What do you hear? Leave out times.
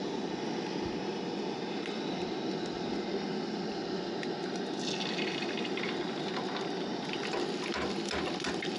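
Eggs frying in a nonstick pan on a gas camp stove.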